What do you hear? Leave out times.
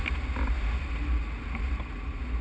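Wind rushing over a hang glider's microphone in flight: a steady low buffeting rumble, with scattered faint ticks throughout.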